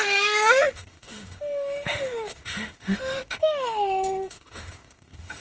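A toddler whining and crying: three drawn-out wails, each falling in pitch, with a short whimper between them. The first wail is the loudest.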